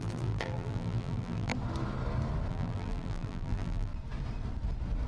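Steady low rumble of wind and road noise from a vehicle moving along a street, with two faint clicks in the first two seconds.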